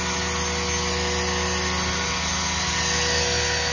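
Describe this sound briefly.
Align T-Rex 500 RC helicopter in flight: its electric motor and spinning rotor blades make a continuous high whine and buzz that swells and fades a little.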